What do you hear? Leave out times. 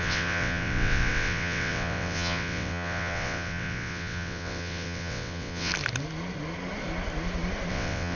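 Jet ski engine running at speed.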